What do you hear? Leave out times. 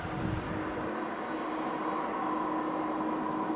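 Airbus A300-600 jet engines running at low power as the airliner taxis: a steady whine over a low rumble.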